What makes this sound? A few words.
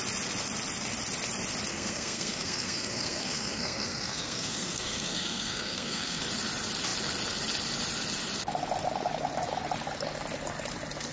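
frying steak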